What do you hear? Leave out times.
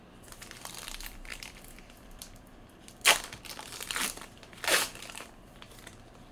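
A foil trading-card pack being torn open and its wrapper crinkled, in several short bursts.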